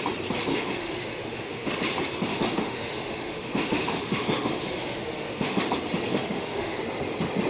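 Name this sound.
freight train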